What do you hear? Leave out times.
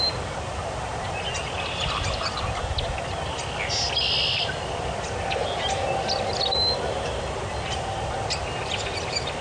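Wild birds calling: scattered short chirps and whistled notes over a steady layer of lower calls.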